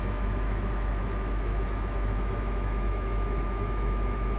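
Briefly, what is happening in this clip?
Steady hum of a stationary Jubilee Line tube train's ventilation and onboard equipment, heard inside the empty carriage, with a constant high-pitched whine over it. The train is standing held at a platform.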